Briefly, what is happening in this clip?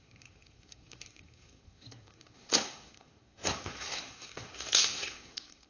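Hands kneading and stretching thick fluffy slime mixed with glitter: sticky crackling and popping in three loud spells.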